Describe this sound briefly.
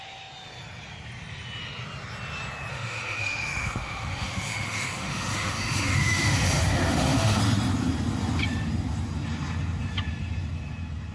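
Private jets' turbine engines.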